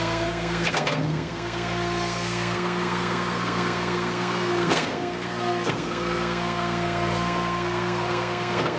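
A small engine running steadily throughout. Three sharp cracks, about half a second in, about four and a half seconds in and near the end, come from the wood of a tree stump splitting as it is forced apart.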